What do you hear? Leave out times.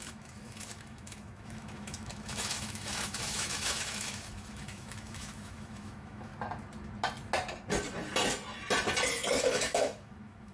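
A metal spoon scraping and tapping a tin can of tomato sauce over a frying pan.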